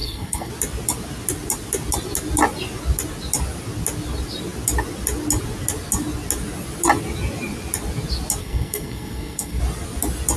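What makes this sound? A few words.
pen input clicks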